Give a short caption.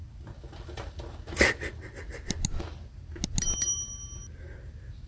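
Scratching and crunching in crystal cat litter in a plastic tray.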